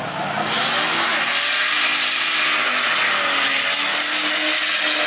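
A car running loud and steady: engine tones under a heavy, even rushing noise.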